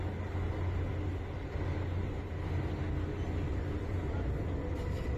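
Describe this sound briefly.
MTR Island Line M-Train, a Metro-Cammell electric multiple unit, running underground, heard from inside the carriage: a steady heavy low rumble of the running train, with a faint steady high tone above it.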